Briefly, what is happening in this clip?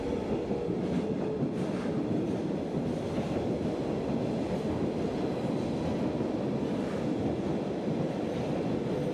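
A train running along the track at a station, a steady wheel-on-rail noise that holds without a break.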